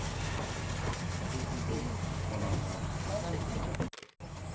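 Steady engine hum with indistinct voices talking over it; the sound drops out for a moment just before four seconds in.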